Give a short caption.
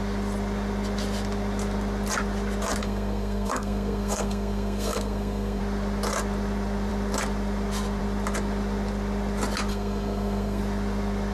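Chef's knife dicing a Roma tomato on a plastic cutting board: about a dozen sharp, irregularly spaced taps of the blade on the board, over a steady low hum.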